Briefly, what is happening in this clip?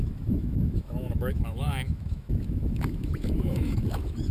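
Wind buffeting a kayak-mounted camera microphone at sea, with water lapping against the kayak hull and occasional small knocks.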